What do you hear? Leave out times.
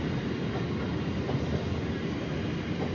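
Freight train of empty flat wagons rolling steadily past, its wheels running on the rails.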